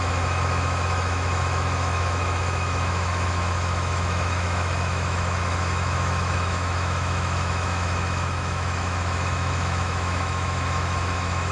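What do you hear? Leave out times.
International DT466 7.6-litre inline-six diesel engine of a 1990 International 4900 vacuum truck idling steadily, with a thin steady whine above the engine note.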